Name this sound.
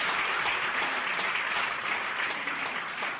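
applause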